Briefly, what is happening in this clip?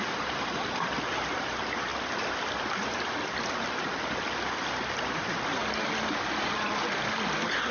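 River current flowing: a steady, even wash of moving water.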